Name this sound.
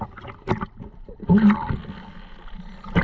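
water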